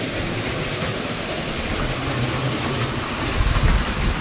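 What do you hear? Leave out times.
Steady rush of flowing water.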